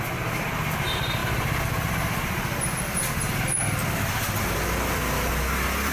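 Small motorbike engine running as it comes towards the microphone, growing louder towards the end. A single sharp knock about three and a half seconds in.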